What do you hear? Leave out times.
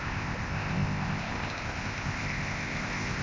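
Diesel engine of an ALS coach bus idling steadily, running normally again after air in its fuel line, left by a fuel filter change, was bled out.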